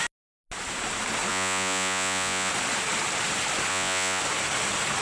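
Steady, even rushing noise like flowing water, broken near the start by a split-second cut to total silence.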